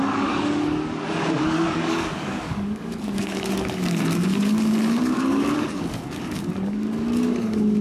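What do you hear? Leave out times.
Modified off-road 4x4's engine revving up and down repeatedly as it is driven hard around a dirt course, its pitch climbing and dropping several times.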